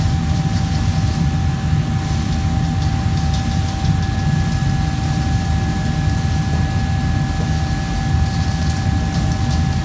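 Steady low rumble of commercial kitchen machinery with a constant thin whine, joined by a second higher whine about four seconds in. Faint clinks of utensils at the counter sound over it.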